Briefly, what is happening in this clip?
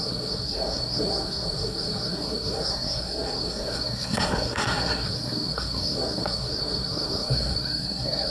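Tennis balls popping off rackets and bouncing on a hard court during a doubles rally.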